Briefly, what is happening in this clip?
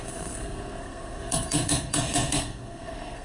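A metal ladle clinking against a stainless steel pot.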